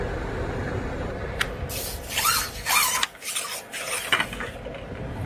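Dry reed stalks rustling and scraping in a few short bursts about one and a half to four and a half seconds in, as a hooked crucian carp is hauled up out of the water through the reeds.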